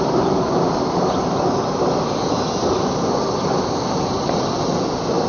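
Steady, distant jet-engine noise from airliners taxiing, with a faint high insect buzz over it.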